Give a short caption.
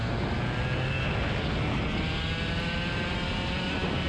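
A motor vehicle's engine running under load.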